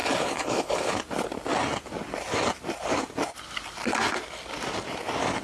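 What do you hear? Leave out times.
Close-up biting and chewing of snowflake ice: many quick, irregular crunches.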